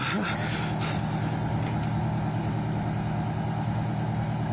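A heavy vehicle's engine running steadily, a low even drone. Near the start, a brief pitched sound falls steeply away.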